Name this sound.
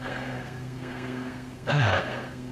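breathing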